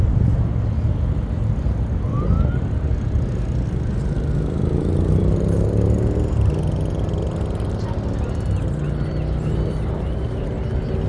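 Outdoor city ambience: a steady low rumble of road traffic, with a vehicle's engine drone passing through the middle. Near the end come a run of short, high-pitched chirps, about two a second.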